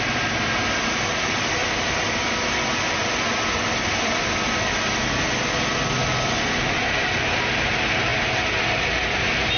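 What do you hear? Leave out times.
Steady machine hum and street noise.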